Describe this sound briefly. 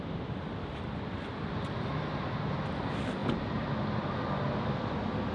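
Steady outdoor traffic noise, an even rush of road vehicles with no single car standing out.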